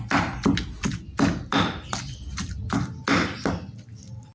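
Stone pestle pounding a spice paste with dried anchovies in a stone mortar, about three sharp strikes a second, stopping shortly before the end.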